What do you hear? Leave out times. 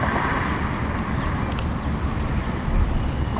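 Steady low rumble on the microphone with a few faint clicks and taps as a hook is worked free from deep in a fish's mouth.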